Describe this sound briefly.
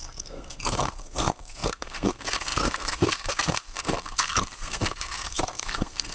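Thin, flaky ice crunching and crackling close to a clip-on microphone: a dense, unbroken run of sharp crackles as the ice is crumbled and bitten.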